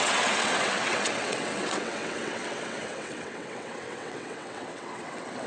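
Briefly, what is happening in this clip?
Lionel O gauge electric model train running on three-rail metal track.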